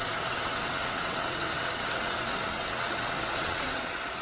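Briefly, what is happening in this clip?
Implant surgical handpiece drilling the osteotomy at slow speed and high torque, a steady motor whine over the hiss of copious water irrigation.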